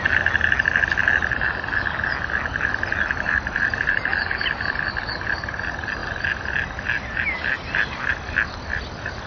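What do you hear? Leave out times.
Frogs trilling in long, fast-pulsed bouts at one steady pitch, several voices overlapping.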